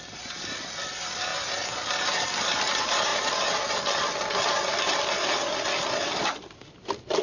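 Hand ice auger boring through pond ice: the blades cut with a steady, rough grinding scrape that stops abruptly about six seconds in, followed by a few short knocks.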